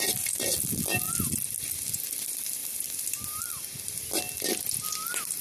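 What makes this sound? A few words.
frying pork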